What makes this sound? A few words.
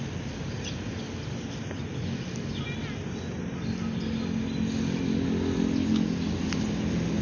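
vehicle engine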